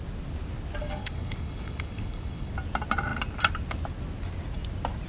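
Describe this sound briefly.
Scattered light metallic clinks and taps of utensils against cookware.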